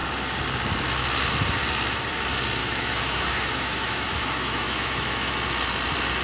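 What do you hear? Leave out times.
Euro Ford 5880 tractor's diesel engine running steadily under load, pulling a deep cultivator set fully down through the soil.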